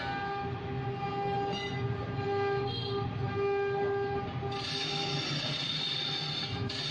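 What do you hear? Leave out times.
Large wood lathe spinning a thick log while a turning tool cuts it.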